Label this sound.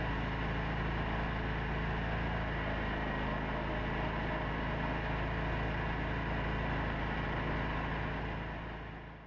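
lawn tractor engine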